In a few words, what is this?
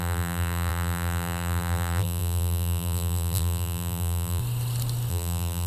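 hum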